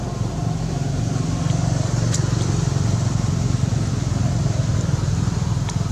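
Steady low rumble of a motor vehicle engine running, with a sharp click about two seconds in and a fainter one later.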